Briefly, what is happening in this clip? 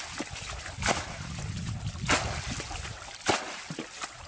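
Muddy water bailed out of a ditch with a bucket.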